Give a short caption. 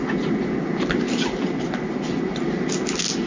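Eyeshadow palette and its cardboard packaging being handled.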